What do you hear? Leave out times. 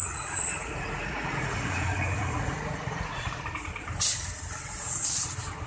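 Compressed air hissing in short bursts from an air hose's chuck pressed onto the valve of a tyre on a steel wheel as it is inflated.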